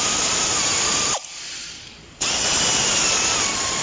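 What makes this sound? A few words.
power tool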